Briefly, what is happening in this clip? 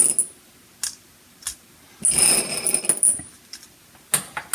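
Buckshot pellets being dropped into a shotshell wad.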